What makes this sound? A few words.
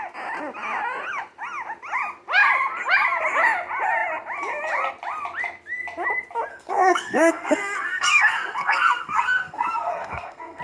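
puppy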